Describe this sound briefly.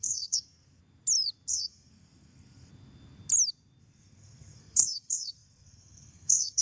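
Pleci buxtoni white-eye calling.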